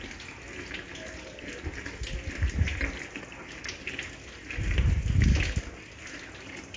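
Water from a garden hose running and splashing over an acrylic car headlight while it is wet-sanded by hand with sandpaper. A low rumble rises about five seconds in.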